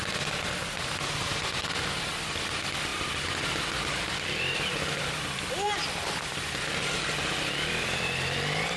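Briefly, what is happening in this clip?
Trials motorcycle engine running at low revs, the throttle opened and closed in short blips so the engine note keeps rising and falling, with sharp cracks and clatter mixed in as the bike works over rocks and roots.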